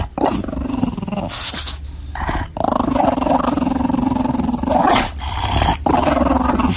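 French bulldog growling in a run of drawn-out, rough growls, each half a second to two seconds long with short breaks between, and one sharper, louder note about two-thirds of the way through.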